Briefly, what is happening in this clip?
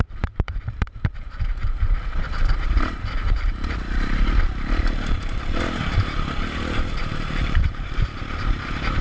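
Dirt bike engine running hard, revving up and easing off with the trail.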